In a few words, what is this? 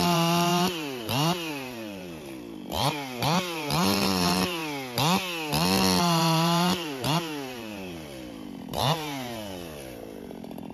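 chainsaw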